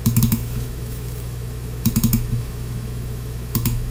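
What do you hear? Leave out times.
Computer mouse buttons clicking: about seven clicks and quick double-clicks spread through, over a low steady hum.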